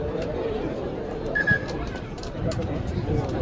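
Chatter from players' and spectators' voices at a rugby ground. About one and a half seconds in, the referee's whistle gives a brief, high blast in two quick pulses, the loudest sound.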